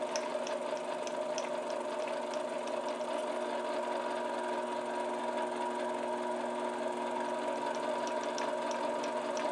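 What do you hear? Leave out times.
Benchtop metal lathe running steadily, its spindle turning an acrylic pipe-stem blank while a pilot drill bit in the tailstock chuck is fed slowly into it: an even mechanical hum of several steady tones, with faint scattered ticks.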